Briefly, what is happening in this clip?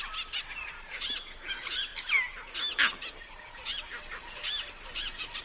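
Vervet monkeys and other animals giving alarm calls at a leopard.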